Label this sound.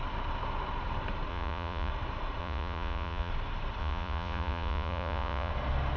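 traffic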